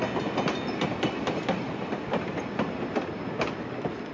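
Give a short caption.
Steel wheels of passenger coaches clicking over the rail joints as the tail of the train passes and draws away, with a steady rumble that slowly fades.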